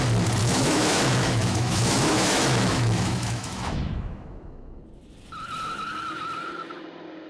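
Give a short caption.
Naturally aspirated, carbureted 665 cubic inch big-block V8 stroker running hard on an engine dyno, very loud, its pitch wavering with the revs.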